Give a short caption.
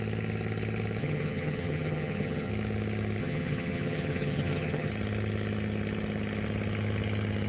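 Antique farm tractor engine running loudly at a steady speed.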